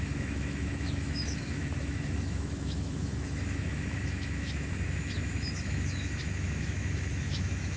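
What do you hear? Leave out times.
A cat eating wet food from a metal tray: faint, irregular wet clicks of chewing and licking over a steady background hum.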